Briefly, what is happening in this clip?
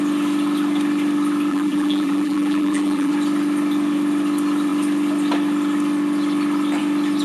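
Egg incubator's fan running with a steady hum at one constant low pitch.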